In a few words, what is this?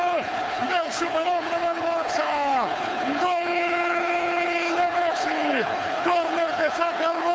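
commentator voice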